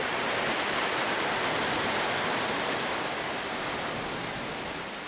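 Ocean surf washing: a steady rush of waves that swells over the first couple of seconds and then slowly fades.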